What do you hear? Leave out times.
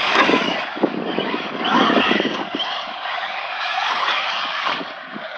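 Electric RC short-course trucks (Traxxas Slash) running on a dirt track, the motor whine rising and falling with the throttle over the noise of the tyres on loose dirt.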